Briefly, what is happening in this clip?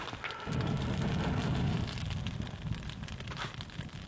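Rain falling steadily.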